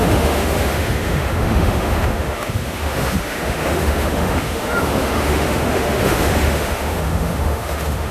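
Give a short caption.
Small sea waves breaking and washing in the shallows.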